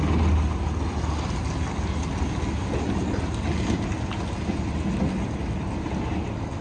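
A vehicle running steadily: an even rumble with a low hum underneath and a few faint clicks.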